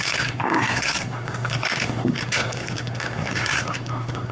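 Small fishing weights clicking and rattling in their package as it is handled, in a quick run of clicks and rustles that thins out after about two seconds.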